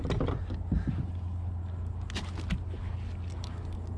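Handling noises as a sheepshead is worked by hand in a mesh landing net on a kayak: a few knocks and rattles in the first three seconds, over a steady low hum.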